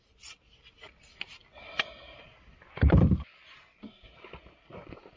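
Trekking pole being collapsed and a backpack being handled at an open car boot: clicks and rubbing of the pole, then a heavy thump a little past two and a half seconds in, followed by rustling and light knocks.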